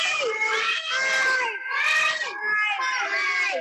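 Several children's voices calling out over one another, loud and high-pitched, answering a counting question. The voices run on almost without a break and stop just before the end.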